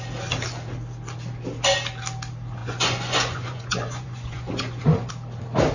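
Light, scattered clicks and taps of cutlery and chopsticks against plates, over a steady low hum.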